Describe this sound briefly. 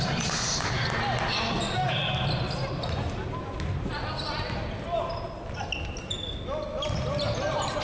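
Live basketball play in a large, echoing gym: the ball bouncing on the hardwood court, with players and spectators calling out throughout.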